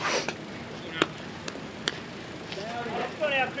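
Sharp single knocks about a second and two seconds in, then spectators' voices calling out near the end.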